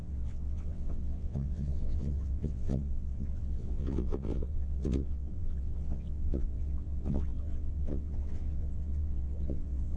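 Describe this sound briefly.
Wind buffeting the microphone in a steady low rumble, with small waves slapping and knocking irregularly against a fishing kayak's hull as it rocks at anchor in a choppy swell.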